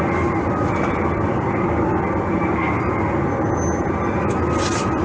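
Semi-truck's diesel engine idling steadily, heard from inside the cab.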